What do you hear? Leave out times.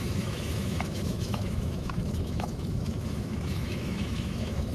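Chicken and sausage stew sizzling and bubbling in a small stainless steel pan on a portable gas camping stove, stirred with a utensil that gives scattered light clicks against the pan.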